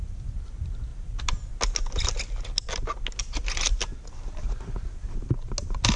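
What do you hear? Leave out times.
Wind rumbling on the microphone, with many short, sharp clicks and cracks coming in clusters.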